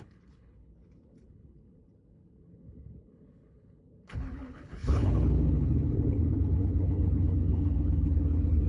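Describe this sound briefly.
Turbocharged 6.0-litre LS V8 being started: a few clicks.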